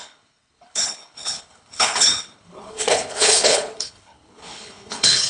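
Steel kitchenware clinking and scraping: a small steel bowl tapped with a spoon as ground spices are knocked out of it into a steel pan, then the pan handled and a spoon set against it, with a sharp clank a little over four and a half seconds in.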